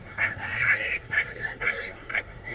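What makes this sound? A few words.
dog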